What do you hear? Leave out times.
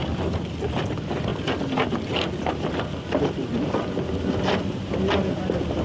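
Outdoor wind noise on the microphone, a steady low rumble, with irregular sharp knocks and clatters from a crowd moving close by.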